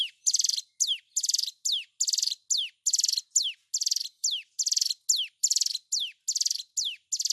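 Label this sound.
hill prinia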